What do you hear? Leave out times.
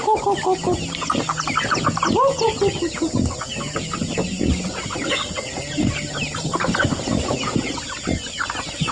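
Chickens clucking.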